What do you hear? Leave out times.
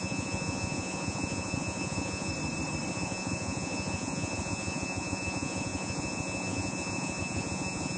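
Candy front-loading washing machine tumbling its drum through water on a rinse.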